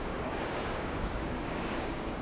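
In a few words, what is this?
ocean waves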